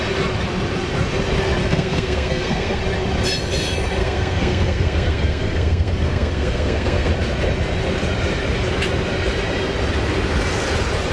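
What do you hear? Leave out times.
Heavy freight train's tank cars and boxcars rolling past close by: a steady rumble with the clickety-clack of wheels over the rail, and an even hum held throughout.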